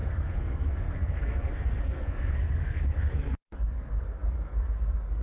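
Steady low rumble of rail yard background noise, with a split-second dropout about three and a half seconds in where the recording cuts.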